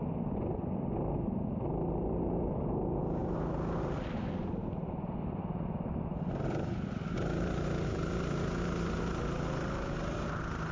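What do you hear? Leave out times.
Racing engine running hard and steady, its pitch rising and falling with the throttle.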